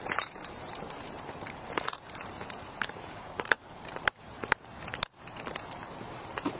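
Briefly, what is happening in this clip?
Footsteps on a concrete sidewalk, with clothing and gear rubbing and clicking against a chest-worn body camera, heard through the camera's microphone as an irregular run of sharp clicks over a steady hiss.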